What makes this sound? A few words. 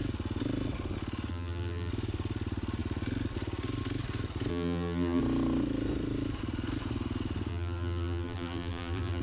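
dirt bike engine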